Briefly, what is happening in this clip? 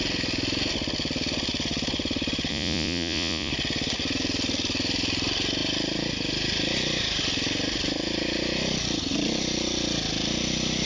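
2008 KTM 450 XC-F dirt bike's single-cylinder four-stroke engine running under load on a trail ride, its note rising and falling as the throttle opens and closes.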